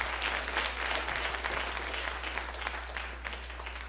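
Congregation applauding, many hands clapping together. It swells in the first second and then slowly dies away.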